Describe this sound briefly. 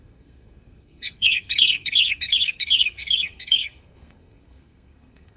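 Caged sooty-headed bulbul (kutilang) decoy singing a quick run of about eight bright, repeated notes.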